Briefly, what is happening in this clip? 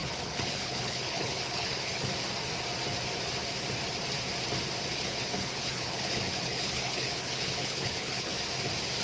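Heavy rain on a moving car, heard from inside the cabin: a steady rush of rain and road noise over the low hum of the engine.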